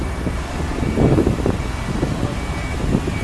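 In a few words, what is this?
backup alarm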